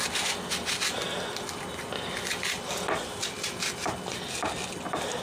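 Kitchen knife cutting through a raw onion held in the hand: a series of crisp, sharp cuts at uneven spacing, the loudest in the second half.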